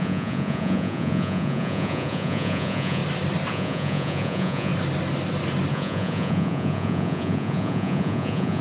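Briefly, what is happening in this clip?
Commercial kitchen ambience: a steady low hum of machinery with water running at times.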